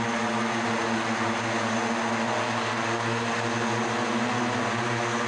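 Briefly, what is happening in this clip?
Eight electric propellers of the SkyDrive SD-03 flying car running in hover: a steady, loud propeller hum made of several stacked pitched tones.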